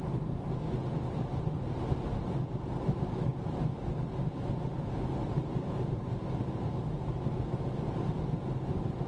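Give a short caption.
A car driving at a steady pace: even tyre and road noise with a low engine hum that holds one pitch throughout.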